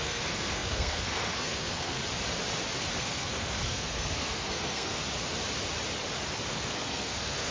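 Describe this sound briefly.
Tall waterfall plunging down a rock face: a steady, unbroken rush of falling water.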